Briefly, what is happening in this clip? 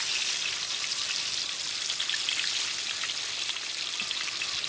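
Whole sugar apples deep-frying in a wok of hot oil: a steady, dense sizzle of bubbling oil.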